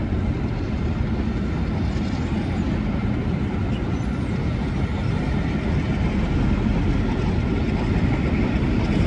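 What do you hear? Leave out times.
A rake of maroon railtour coaches rolling past, wheels rumbling on the rails.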